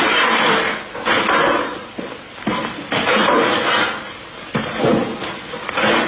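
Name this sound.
car parts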